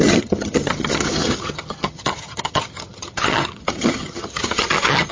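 Plastic blister packs on cardboard cards being handled: irregular crinkling and rustling with sharp clicks as the packaged die-cast toy cars are picked up and moved about.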